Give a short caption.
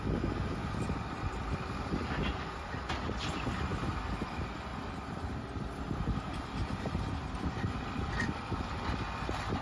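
Diesel engine of a Case 450CT compact track loader running steadily as it works over gravel, with scattered clicks and clanks.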